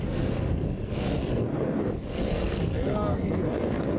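Heavy wind rushing over the microphone of a camera mounted on a bicycle coasting downhill at speed. A short wavering pitched sound cuts through about three seconds in.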